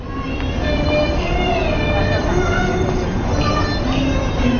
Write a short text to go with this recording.
equipment used: M-Audio MicroTrack II, Mid-Autumn Festival